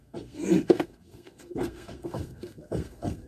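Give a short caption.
Handling noise from PVC pipe fitting: a brush scraping solvent cement onto white PVC drain fittings, and the plastic fittings being picked up and knocked. A series of short scratchy scrapes and light knocks.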